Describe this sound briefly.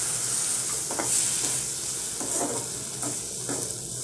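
Hot roasted semolina and vegetables sizzling and hissing in a pan as water is poured in a little at a time, with a spatula scraping and tapping against the pan as it is stirred.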